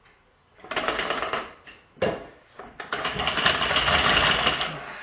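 Metal rattling and scraping as a Mercury L6 outboard's crankshaft, connecting rods and pistons are pushed and worked down into the cylinder block, the pistons sliding through ring compressors into the bores. It comes as a short burst about half a second in, a sharp click, and then a longer, louder stretch of rattling from about two and a half seconds in.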